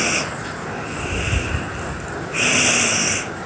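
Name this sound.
breathing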